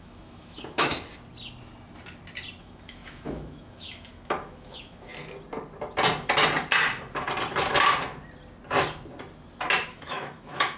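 Clamp hardware on the Evolution S355MCS chop saw's base being slid along the clamp bar and fitted: a run of sharp metal clanks and clicks, thickest about halfway through.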